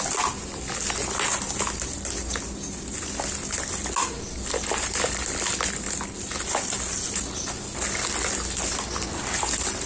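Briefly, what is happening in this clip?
Gloved hands crumbling dry sand-cement into watery cement slurry and squeezing the wet mix, with crumbling, wet squelching and an irregular run of sharp cracks.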